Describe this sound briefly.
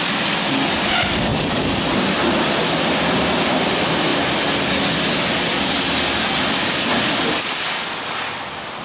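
High-pressure water jets of a D&S i5000 touch-free car wash hissing loudly as they spray a car.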